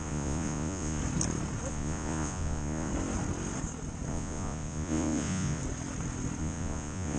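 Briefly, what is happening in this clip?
Dirt bike engine running hard on single-track, its revs rising and falling with throttle and gear changes, with wind rushing over the helmet camera's microphone.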